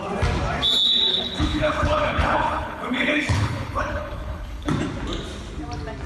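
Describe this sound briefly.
Volleyball being struck during a rally in an echoing sports hall.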